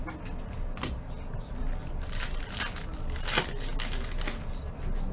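Trading-card pack wrapper being torn open and crinkled by hand: a few soft clicks, then a run of crackling rustle from about two seconds in, loudest a little past the middle.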